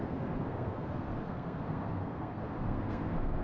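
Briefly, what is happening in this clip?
Street traffic noise with wind buffeting the microphone, a steady hiss and rumble.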